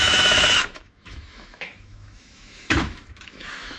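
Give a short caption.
Cordless drill spinning a brush bit in the exhaust port of a brush cutter's two-stroke engine. It is run in three long bursts with a steady whine after a short trigger pull, and those bursts are the loudest part. Before that come scattered clicks and knocks of tools and parts being handled.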